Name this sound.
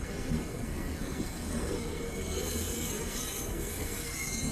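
train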